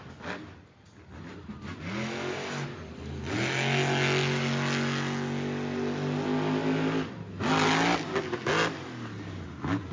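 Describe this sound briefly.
Monster truck engine revving hard, again and again, its pitch rising and falling as the throttle is opened and closed.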